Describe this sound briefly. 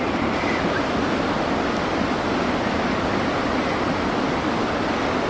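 Steady rushing of a mountain river, an even noise with no breaks.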